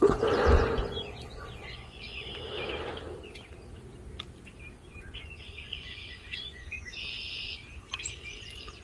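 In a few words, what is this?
bird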